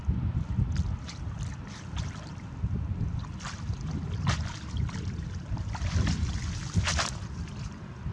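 Wind rumbling on the microphone, with several short splashes and drips as a wet cast net is hauled out of the water and dropped onto the grass; the sharpest splashes come about four and a half and seven seconds in.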